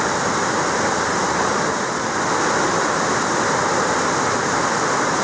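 Water rushing steadily through a rocky cave stream bed, a loud even rush with no breaks.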